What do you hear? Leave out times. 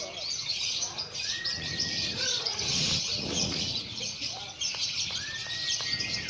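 Many caged lovebirds chattering at once in a dense, continuous high-pitched din, the sound of lovebirds competing at a singing contest. Short flat whistled notes come through now and then.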